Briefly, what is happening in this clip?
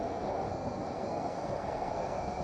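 Small motorcycle riding along a street: a steady rush of wind over the microphone with the engine running underneath.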